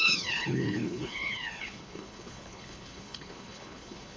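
Two-day-old kitten mewing twice, high-pitched cries that fall in pitch: a longer one of about a second, then a shorter one.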